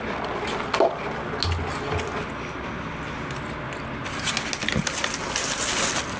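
Close-up chewing of a mouthful of chocolate cereal in milk, with a couple of sharp clicks about a second in. About four seconds in, paper wrapping crinkles for a couple of seconds as a hand picks a doughnut out of it.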